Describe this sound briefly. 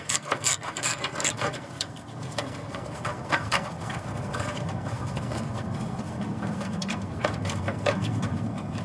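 Hand socket ratchet on a long extension, turning a bolt under a car. It clicks in runs of rapid strokes.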